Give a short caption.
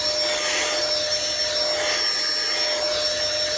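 Played-back recording of an electric appliance motor running.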